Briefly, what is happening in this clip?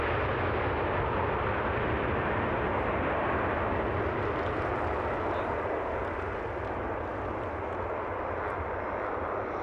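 Airbus A330's two jet engines running at takeoff power as the airliner accelerates down the runway, a loud, steady, deep roar.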